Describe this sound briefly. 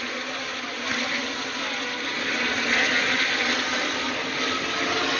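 Moto2 racing motorcycles with Triumph 765 cc three-cylinder engines running at high revs through a corner some way off.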